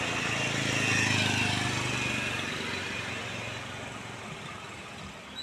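A motor scooter passing on the road, its engine hum swelling to its loudest about one and a half seconds in and then slowly fading away.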